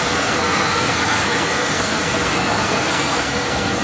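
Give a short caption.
Steaming grey mud pot giving a steady, noisy churn.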